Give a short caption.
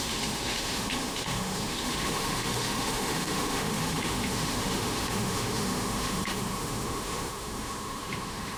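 Chicken popcorn pieces and onion deep-frying in bubbling oil in a pan.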